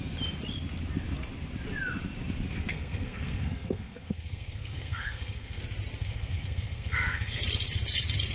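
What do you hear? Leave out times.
Outdoor rural ambience.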